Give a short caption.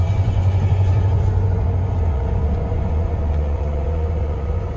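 1999 Dodge Ram 1500's 5.2-litre (318) V8 running steadily with a deep low rumble as the truck drives. It has a new fuel pump, which the owner thinks may have cured its idle surge.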